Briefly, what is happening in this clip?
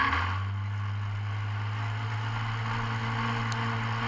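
Short course off-road kart's single-cylinder Briggs & Stratton racing engine running hard, heard from inside the cockpit.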